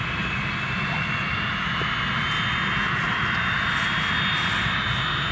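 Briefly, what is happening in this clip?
Twin Williams FJ44 turbofans of a Cessna 525 CitationJet CJ1 running at taxi power: a steady high whine over a low rumble.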